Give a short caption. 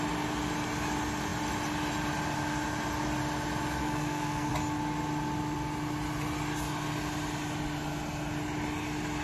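John Deere 8300 self-propelled forage harvester and the tractors beside it running steadily while chopping maize.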